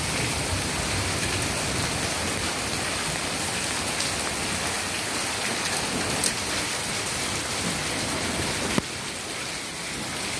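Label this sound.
hailstorm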